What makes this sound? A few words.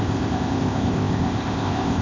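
truck engine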